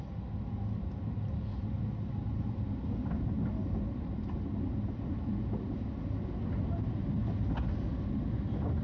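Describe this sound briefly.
Meitetsu 3100-series electric train running, heard from inside the car.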